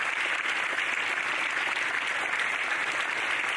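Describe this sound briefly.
Lecture audience applauding steadily: sustained hand-clapping welcoming a speaker to the podium.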